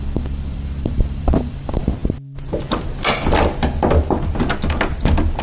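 Push-button combination lock on a door being worked: a few separate sharp clicks in the first two seconds, then a denser run of clicks and rattling from about three seconds in.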